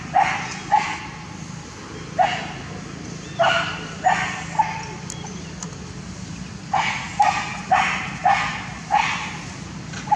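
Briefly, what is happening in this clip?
Dog barking in short, sharp, fairly high-pitched barks, coming in quick runs of two or three over and over.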